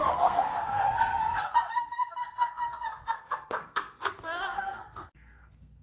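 A person laughing hard, high-pitched and in rapid pulses, cut off suddenly about five seconds in.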